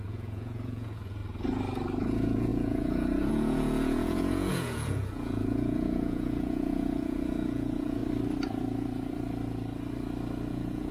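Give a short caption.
Honda 400EX ATV's single-cylinder four-stroke engine running as it is ridden over a dirt trail.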